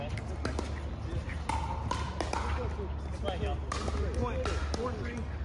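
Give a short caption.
Pickleball paddles striking the hollow plastic ball, sharp pops at irregular intervals from this court and the courts around it, mixed with the ball bouncing on the hard court. Players' voices chatter in the background.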